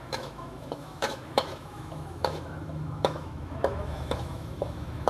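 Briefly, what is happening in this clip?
Metal spatula stir-frying squid and cucumber in a metal wok, with sharp, irregular clinks and scrapes as it strikes and sweeps the pan.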